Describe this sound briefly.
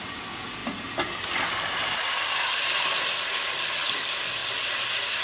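Browned onions sizzling in oil and a splash of water in a metal pot on a gas stove: a steady frying hiss.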